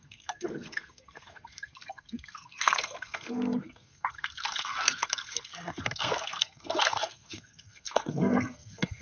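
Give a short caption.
Water dripping and splashing in irregular bursts as a wet gill net is hauled hand over hand out of the river into a wooden boat.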